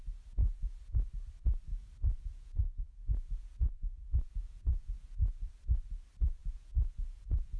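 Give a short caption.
Human heartbeat recovering after exercise.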